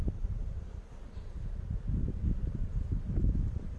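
Wind buffeting the microphone: a low, gusty rumble that swells and eases, loudest about two to three and a half seconds in.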